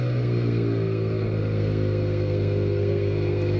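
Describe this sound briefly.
Taotao Zummer minibike's small four-stroke engine running steadily under the rider while cruising.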